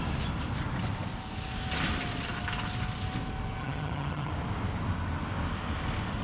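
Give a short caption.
Diesel-powered tracked excavator working a pile of crushed rock, its engine running steadily under sharp clacks and crunches of rock in the bucket.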